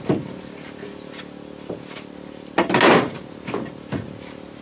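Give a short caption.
Handsaw cutting through a wooden floor plank.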